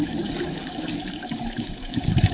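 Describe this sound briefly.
A scuba diver breathing through a regulator underwater.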